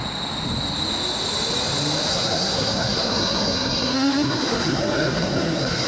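Bombardier E-class low-floor tram pulling away from the stop: its traction motors whine, slowly rising in pitch as it gathers speed, over the rumble of the wheels on the rails. A thin high whine sits above it throughout.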